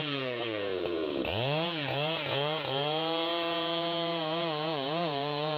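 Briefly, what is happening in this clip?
Husqvarna 3120XP two-stroke chainsaw cutting through a thick log, its engine held down under load in the cut.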